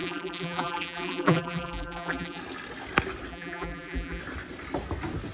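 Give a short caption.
Running water with a few soft knocks.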